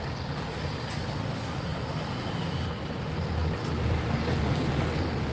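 Hose-fed gas torch burning with a steady rushing rumble as it heats thick body filler and paint on a motorcycle fuel tank to soften it for scraping; it grows a little louder about three and a half seconds in.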